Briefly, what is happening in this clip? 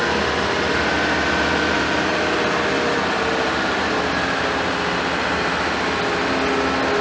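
Heavy diesel engine of a mobile crane truck idling steadily.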